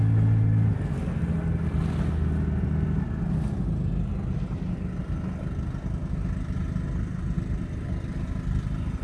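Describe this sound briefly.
Fishing boat's engine running with a steady drone.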